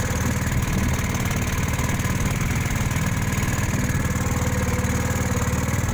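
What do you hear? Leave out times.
Pump boat's engine running steadily while under way, with water rushing along the hull.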